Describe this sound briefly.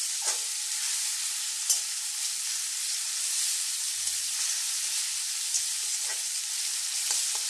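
Onion paste sizzling steadily in hot oil in a steel kadai, just added over fried garlic and chopped onion, with scattered scrapes and taps of a metal spatula stirring it against the pan.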